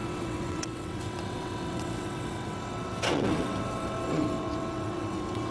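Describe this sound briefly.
Jorns CNC sheet-metal folder running with a steady mechanical hum and a few held tones.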